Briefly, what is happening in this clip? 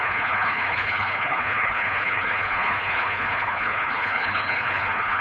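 Surface grinder taking a pass across a brake disc.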